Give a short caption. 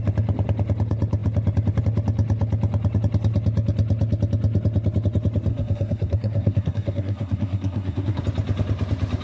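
Tekken 200 motorcycle engine idling steadily, a fast even low pulse with no revving.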